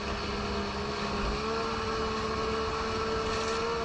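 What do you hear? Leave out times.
Snowmobile engine running at a steady cruise, heard from on board.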